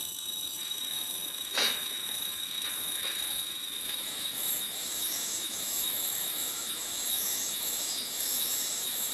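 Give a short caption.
Rainforest insect chorus: continuous high-pitched shrilling.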